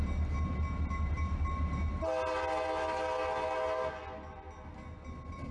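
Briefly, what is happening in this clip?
CSX diesel freight locomotives sounding their chord air horn for a road grade crossing in three blasts, the last the loudest, over the steady rumble of the engines.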